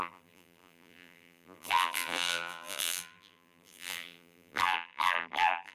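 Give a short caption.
A puppy barking over and over at its empty food bowl.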